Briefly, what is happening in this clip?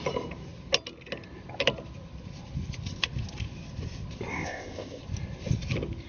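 Irregular metallic clicks, clanks and rattles of hand tools on a rear brake caliper as a threaded piston-rewind tool is fitted and turned against the caliper piston.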